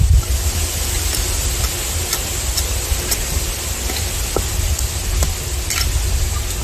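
Wind rumbling on the microphone, with scattered faint, sharp ticks.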